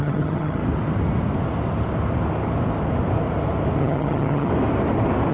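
Cessna 210 Centurion's piston engine and propeller running at low taxi power, a steady rough drone that grows gradually louder as the plane comes closer.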